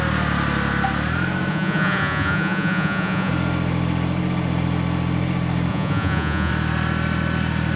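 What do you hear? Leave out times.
Kubota compact tractor-loader-backhoe's diesel engine running as the machine is driven and worked, its speed dipping several times, with a whine that rises and falls over it.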